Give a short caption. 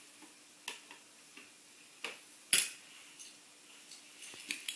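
Large plastic building blocks clicking and clattering together as they are handled and dropped, in scattered irregular knocks.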